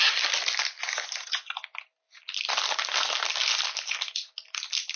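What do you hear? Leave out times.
Packaging being handled and torn open: a cardboard blind box and the crinkly printed plastic bag inside it, crinkling and rustling in irregular bursts with short pauses.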